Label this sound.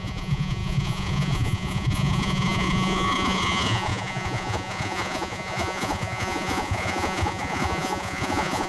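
passenger train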